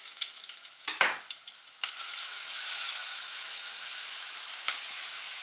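Poppy-seed and mustard paste with turmeric and green chilies frying in hot oil in a saucepan, stirred with a wooden spatula. A few knocks come about a second in, then a steady, loud sizzle from about two seconds in, with one sharp tap near the end.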